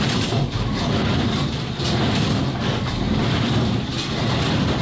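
PTO-driven small square baler running with the tractor engine, its packer and tucker fingers working with a rhythmic clatter that swells about once a second as the machine clears hay from the chamber after a welded repair.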